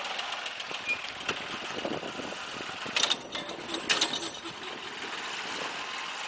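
Mitsubishi MT1601D compact tractor's engine running as it drives along, with the rear rotary tiller in tow. Two short metallic clanks come through about halfway.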